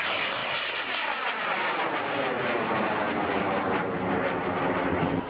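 Large amateur rocket's motor firing at liftoff: a loud, steady rushing noise whose tone sweeps and shifts as the rocket climbs away, easing off slightly near the end.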